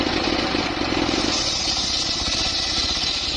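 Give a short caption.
Engine-driven homemade bench circular saw ripping teak logs lengthwise: the large blade's cutting noise over the engine's steady running.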